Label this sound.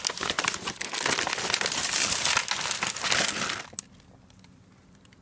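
plastic packaging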